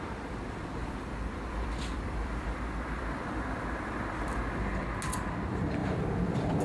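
Steady low rumble of outdoor background noise, growing a little louder near the end, with a few faint clicks.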